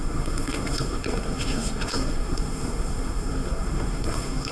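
Round cardboard oracle cards handled and laid down on a wooden tabletop: a few light taps and clicks, the two sharpest about a second and two seconds in.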